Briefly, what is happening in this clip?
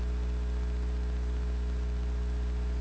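Steady electrical mains hum with a faint hiss from the hall's open microphone and sound system, unchanging throughout.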